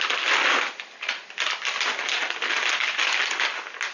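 A plastic snack bag of popcorn crinkling as it is turned over and handled, densest in the first second, then in scattered crackles.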